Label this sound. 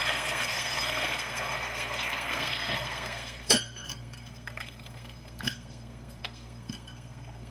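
water pouring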